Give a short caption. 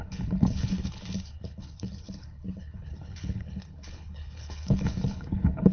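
Rustling and crackling of dry leaves and bamboo undergrowth as a person moves through it, with irregular knocks and clicks of gear being handled close to the microphone.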